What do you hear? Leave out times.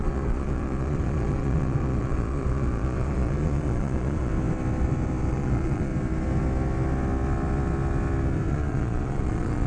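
Ducati Monster 821's Testastretta L-twin engine running steadily at riding speed.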